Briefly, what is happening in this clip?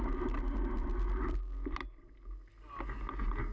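Mountain bike ridden on a dirt trail: wind buffeting the microphone with a heavy rumble, tyres rolling over dirt and stones, and a rapid run of clicks and rattles from the bike over bumps.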